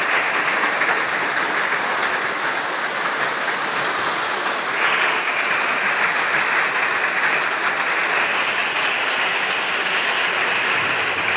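Hailstorm: hail and heavy rain pelting down on bare ground, a steady dense hiss.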